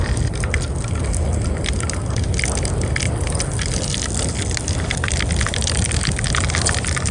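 Hot liquid in a tin can over embers, popping and crackling in small irregular ticks as it is stirred and a bundle is dipped in it, over a steady low rumble.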